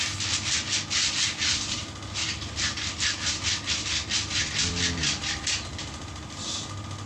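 Hands rubbing briskly over bare skin in a massage, rapid hissing strokes about four half a second in two runs, with a short pause near one and a half seconds in.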